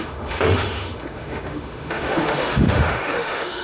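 Handling and movement noises: a short knock about half a second in, then scuffing and a dull low thump near three seconds.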